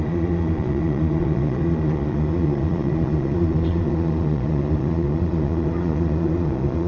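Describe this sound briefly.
Steady jet-engine drone inside the cabin of a Boeing 737 in flight: a low rumble with a constant hum of engine tones from its CFM56-7B turbofans.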